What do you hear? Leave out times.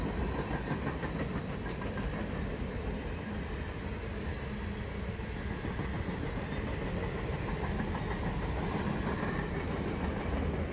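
Freight train cars rolling past on the rails: a steady, loud rumble of steel wheels on track that holds even throughout.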